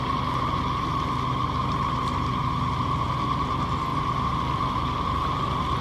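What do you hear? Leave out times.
A steady motor drone holding one even pitch, with a low hum beneath it.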